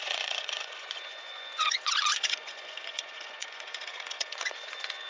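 Hand screwdriver driving T27 Torx bolts into a motorcycle fairing: small metal clicks and scrapes of the bit and bolts, with a louder short squeaking scrape about two seconds in.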